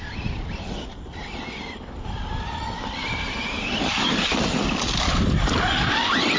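Traxxas Sledge RC monster truck's brushless electric motor whining, rising in pitch as it speeds up and getting louder, over a rough noise of tyres on dirt and gravel. A few sharp knocks come about two thirds of the way through.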